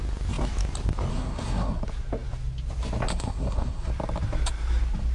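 Irregular clicks, scrapes and knocks over a steady low rumble: the handling noise and movement of someone carrying a camera through a rock tunnel.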